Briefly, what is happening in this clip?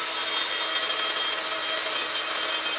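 Cordless drill drilling holes into the back edge of a milling machine table.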